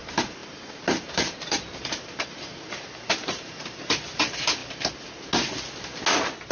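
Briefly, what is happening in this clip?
A machete chopping and trimming a green bamboo pole: sharp knocks and clicks in irregular clusters.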